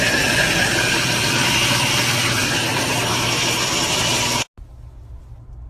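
Ninja food chopper's motor running on high, its blades whirring through chickpeas being blended into hummus. A loud steady whir that cuts off suddenly about four and a half seconds in.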